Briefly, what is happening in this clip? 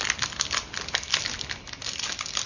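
Clear plastic toy bag crinkling and rustling as it is handled, in irregular crackly spells with a couple of brief lulls.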